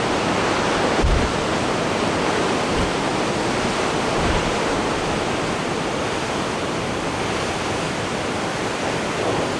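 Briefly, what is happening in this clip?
Heavy storm surf of about 20-foot seas breaking steadily onto a rocky shore, a continuous roar of white water.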